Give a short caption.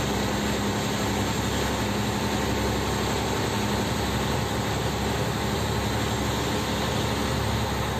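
Scania 113M 320 truck's 11-litre six-cylinder diesel running steadily under heavy load, heard from inside the cab.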